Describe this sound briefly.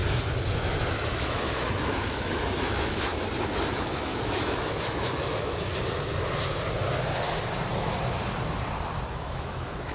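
Jet engine noise from a Boeing 737-800 (BBJ2) on landing approach with its CFM56-7B turbofans running.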